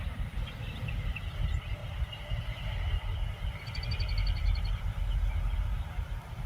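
Low wind rumble on the microphone with birds chirping, and a quick trill of high notes from a bird about four seconds in.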